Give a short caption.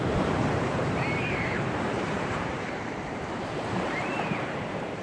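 Small ocean waves washing up onto a sandy beach, a steady wash of surf.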